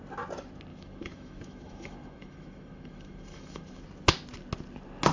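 Trading cards and hard plastic card holders handled by gloved hands: faint rustling and light taps, with two sharp plastic clicks about a second apart near the end.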